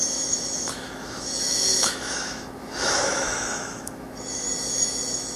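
A man sniffing wine in a glass held to his nose: about four soft, drawn-out sniffs and breaths, nosing the wine to judge its aroma.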